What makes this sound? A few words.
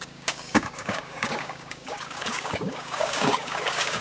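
water splashing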